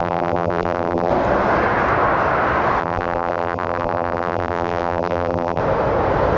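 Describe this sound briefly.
Motorway traffic: continuous tyre roar and engine noise of lorries and cars passing at speed, swelling and easing slightly as vehicles come and go.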